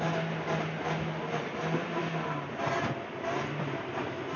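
A steady low engine-like drone whose hum breaks off briefly now and then, over a bed of background noise with faint scattered clicks.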